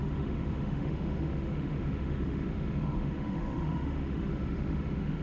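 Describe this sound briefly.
John Deere compact tractor's diesel engine running steadily as it drives with a load on its front-loader forks.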